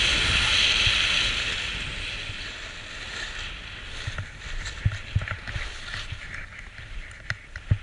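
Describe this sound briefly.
Skis hissing over snow with wind rushing on a body-mounted camera's microphone.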